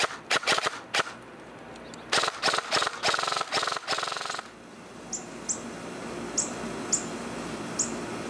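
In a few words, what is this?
airsoft rifle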